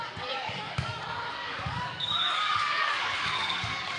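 Volleyball rally in a gym: a sharp smack of the ball about a second in, then players and spectators shouting from about two seconds in, with a short high whistle blast from the referee as the point ends.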